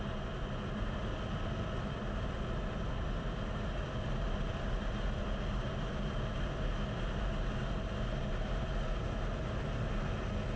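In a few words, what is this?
motorcycle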